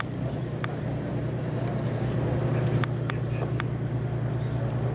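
Large diesel truck engine idling steadily, with a few faint light clicks.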